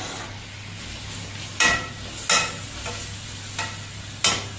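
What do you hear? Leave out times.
Plastic slotted spoon stirring sliced onions in oil in a large aluminium pot: a series of scrapes and knocks against the pot, some of them ringing briefly, over a faint sizzle of the onions frying.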